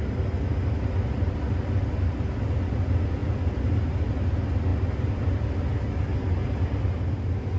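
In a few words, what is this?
combine harvester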